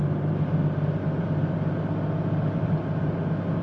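Cab interior sound of a 1999 Dodge Ram 2500's 5.9-litre 24-valve Cummins turbo diesel inline-six pulling steadily at about 2,000 rpm. The truck is accelerating in third gear of its automatic transmission, between the 2–3 and 3–4 upshifts.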